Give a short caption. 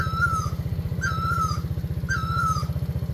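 Small motorcycle engine running steadily while riding a dirt track, its low, finely pulsed drone continuous.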